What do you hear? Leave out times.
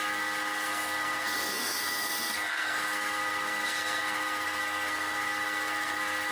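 Steady electrical hum of the recording setup, several thin constant tones held throughout.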